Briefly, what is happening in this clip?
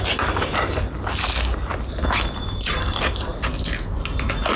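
Close-miked eating sounds: chewing of rice and chicken curry eaten by hand.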